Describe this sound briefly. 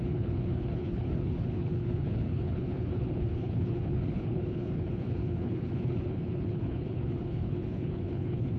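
Air dryer blowers of a Ryko Radius touchless car wash, heard from inside the car, running as a loud, steady rush of air with a constant hum.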